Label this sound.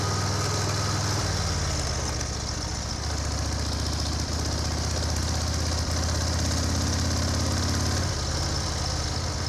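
motorcycle engine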